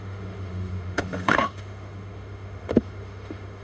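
Wooden beehive frame knocking and clacking against the hive box and neighbouring frames as it is worked free and lifted: a sharp click about a second in, a louder clatter around a second and a half, and another knock near three seconds, over a steady low hum.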